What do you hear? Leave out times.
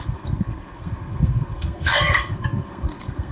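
White dinner plates being handled and set down on a dining table.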